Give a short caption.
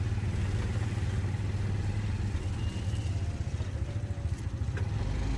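Tuk-tuk (auto-rickshaw) engine running as it drives, with a steady low drone.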